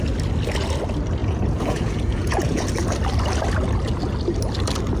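Steady low wash of water and wind noise, with a few faint short squeaks and ticks in the middle.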